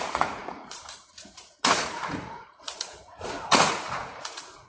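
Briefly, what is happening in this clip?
Several loud, sharp bangs over the street, each ringing out briefly. The first is the loudest.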